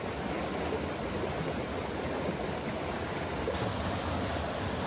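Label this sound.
waterfall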